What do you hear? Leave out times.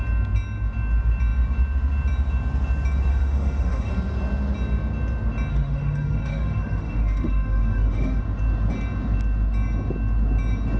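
Grade-crossing warning bell ringing steadily while Canadian Pacific diesel locomotives draw up to the crossing, their engines a low steady rumble underneath.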